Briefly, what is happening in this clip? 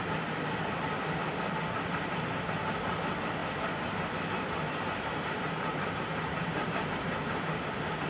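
Steady background hum and hiss of a running machine, unchanging throughout.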